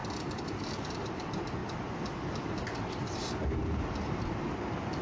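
Fishing reel clicking irregularly under load as a fish is fought on a heavily bent rod, over a steady rush of wind and river noise.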